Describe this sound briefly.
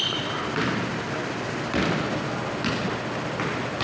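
Basketball bouncing on a hardwood gym floor during play: irregular sharp thuds that ring in the large hall, with short high sneaker squeaks.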